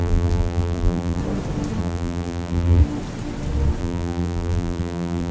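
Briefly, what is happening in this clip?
Thunderstorm: steady heavy rain with rolling thunder.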